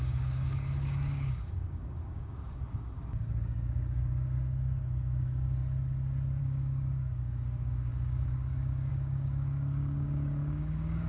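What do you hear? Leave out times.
Chevrolet Duramax LB7 6.6-litre turbodiesel V8 held at steady high revs with heavy noise. After an abrupt cut it is heard from inside the cab, accelerating.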